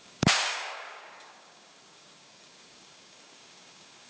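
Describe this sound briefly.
A single .22 Short rimfire shot from a tiny Little Ace single-shot derringer.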